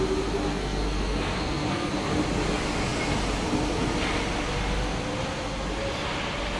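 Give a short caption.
RATP MF77 metro train pulling out of the station and accelerating, its motor whine rising slowly and steadily in pitch over a steady hum and the rumble of the running train.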